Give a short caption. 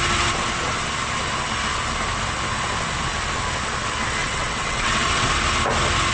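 Sawmill saw cutting very hard keranji wood into boards.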